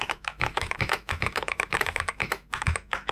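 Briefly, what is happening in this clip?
Typing on a Womier G75 gasket-mounted mechanical keyboard with lubed Coffee linear switches, a polycarbonate plate and factory IXPE and EVA foam dampening. It starts with a few scattered keystrokes.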